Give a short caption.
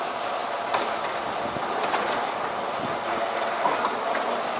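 Ladder lift's carriage running along the truck ladder's metal rails: a steady rolling rattle with irregular clicks and clacks.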